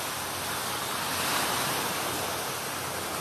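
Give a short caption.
Surf breaking on a sandy beach.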